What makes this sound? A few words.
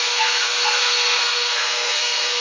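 vacuum cleaner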